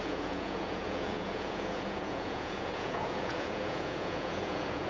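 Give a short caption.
TOS OHO 50 gear shaper running: a loud, steady mechanical noise of its gearing and drive, with a low hum underneath.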